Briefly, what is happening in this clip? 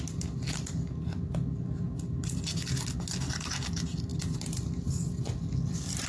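Trading-card cello packs being handled and cut open with scissors: a run of quick snips and clicks with some crinkling rustles of the plastic wrappers.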